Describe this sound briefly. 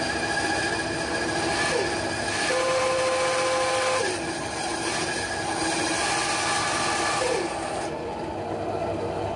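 Titan bandsaw running and cutting small pieces of wood. The cutting noise comes and goes in several stretches, some with a steady whistling tone.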